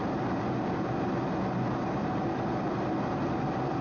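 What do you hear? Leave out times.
Cabin noise inside a Boeing 747-400 in flight, heard from a window seat beside the wing: an even, unbroken rush of airflow over the fuselage and the drone of its General Electric CF6-80C2 turbofans, with a steady whine running over it.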